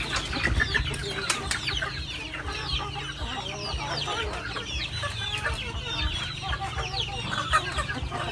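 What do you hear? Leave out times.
A flock of chickens, hens and roosters, clucking and calling continuously.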